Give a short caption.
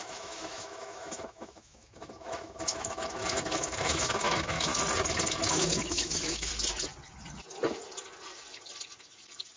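A run of quick clicks from the tool turning a 10 mm hex bit as the drain plug on a ZF 8HP70 automatic gearbox's plastic sump is undone.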